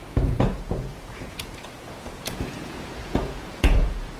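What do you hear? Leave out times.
Garden secateurs snipping off willow rod ends to trim a freshly woven basket: about a dozen sharp snips at irregular intervals, with a few dull knocks from the basket on the wooden table.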